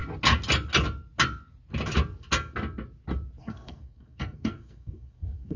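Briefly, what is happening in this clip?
Irregular small metallic clicks and clinks of a steel grill-guard mounting bracket and its bolts being handled and fitted by hand under the vehicle.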